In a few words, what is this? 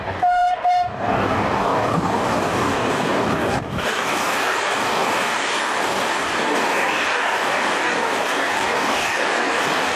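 freight train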